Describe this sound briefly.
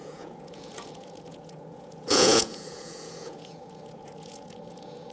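MIG welding arc on sheet-metal panel.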